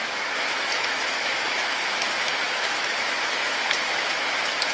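Steady rain falling: an even hiss with a few sharper drop ticks scattered through it.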